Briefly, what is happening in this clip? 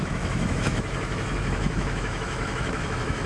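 Truck engine running steadily at low revs.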